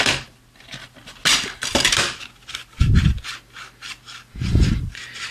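Plastic disc case being handled: a few short scrapes and clicks, then two dull low thumps about three and five seconds in, as a disc is pressed off the case's centre hub.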